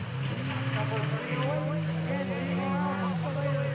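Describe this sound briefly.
Engines of compact pickup trucks racing on a dirt track, their pitch climbing as they accelerate and dropping as they back off for the turns, with several long pulls.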